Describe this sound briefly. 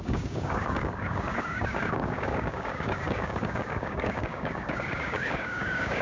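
Wind buffeting the microphone on a rigid inflatable boat running fast through choppy sea, with water rushing along the hull.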